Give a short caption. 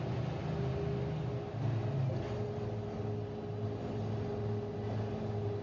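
Mercedes-Benz O345 Türk city bus's diesel engine running as the bus drives.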